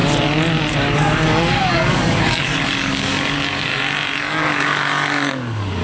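Autocross cars' engines running hard on a dirt track, several engines revving and changing pitch as the cars race past. Near the end one engine drops in pitch and then revs up sharply.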